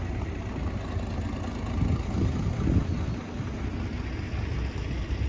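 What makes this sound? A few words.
tractor engine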